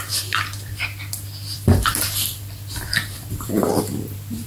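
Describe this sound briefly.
Two Italian greyhounds play-fighting: faint scattered snaps and clicks of jaws and teeth, with rustling on the bed.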